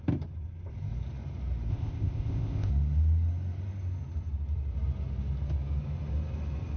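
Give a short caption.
Hillman Super Minx four-cylinder engine and road noise heard from inside the moving car with the windows down.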